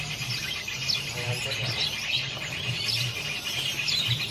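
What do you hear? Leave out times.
Many caged songbirds chirping at once: short high chirps and squeaks scattered throughout, over a low hum.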